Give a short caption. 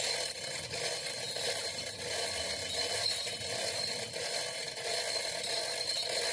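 Chain hoist hung from a metal tripod, its ratchet clicking rapidly and evenly as it is worked to lift a flax clump out of the ground.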